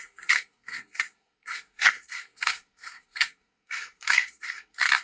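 Pepper mill being twisted to grind pepper, a rasping crunch about two or three times a second.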